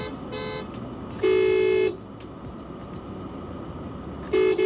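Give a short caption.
Car horn sounding at a closed gate to call someone to open it.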